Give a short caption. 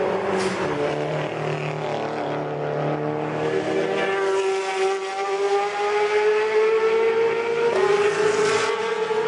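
Ferrari 458 GT3 race car's V8 engine accelerating hard at racing revs.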